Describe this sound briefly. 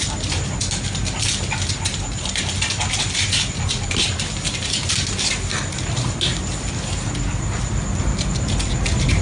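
Puppies play-fighting on a hard floor: scattered clicks and scuffles of paws and claws.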